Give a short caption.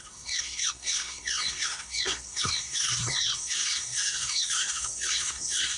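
Black-hooded oriole nestlings begging.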